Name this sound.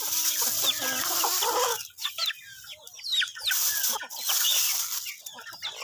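chicken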